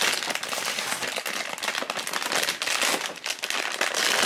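Foil blind bag crinkling and crackling as hands handle it and work it open.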